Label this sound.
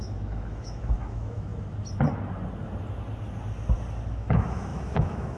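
fireworks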